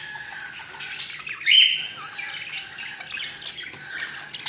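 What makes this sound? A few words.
budgerigar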